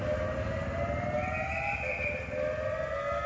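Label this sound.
siren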